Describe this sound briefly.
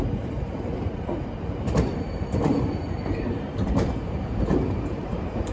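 Tokyu 5080 series train cars rolling slowly in reverse during a shunting move.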